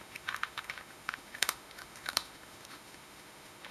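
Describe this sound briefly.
Ragdoll cat chewing dry kibble, crunching it in irregular sharp crunches that sometimes come in quick clusters.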